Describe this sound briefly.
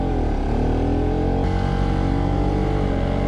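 Motorcycle engine under way with a passenger aboard.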